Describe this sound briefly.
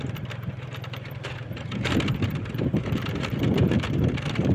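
Motor scooter's small engine running steadily with a low hum while it is ridden.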